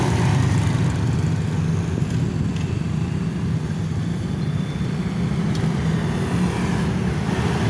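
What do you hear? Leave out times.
Passing road traffic: motorcycles, cars and light trucks drive by with engines running and tyres on the road.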